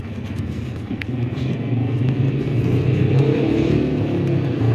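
An engine running with a low, steady hum that gets louder from about a second in.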